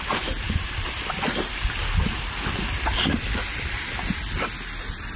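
Garden hose spray nozzle hissing steadily as its jet sprays out, with short irregular snaps and splashes as a boxer dog bites at the stream of water.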